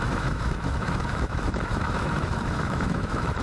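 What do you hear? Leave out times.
Freefall wind rushing over a skydiver's helmet-mounted camera: a steady, heavy low rumble.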